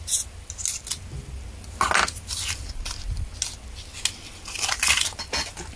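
Light rustling and small clicks of a glitter-cardstock paper flower being handled, with excess picked off it using metal tweezers. There is one louder, brief rustle just before two seconds in.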